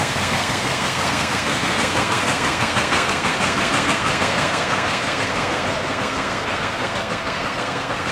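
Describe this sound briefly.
Reading & Northern No. 2102, a 4-8-4 steam locomotive, giving off a dense, steady hiss and clatter of steam and machinery.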